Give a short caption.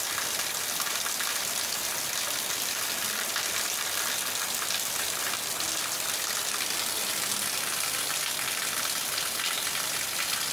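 Heavy rain falling steadily on leaves and ground: an even hiss of dense, fine pattering drops, with no thunder.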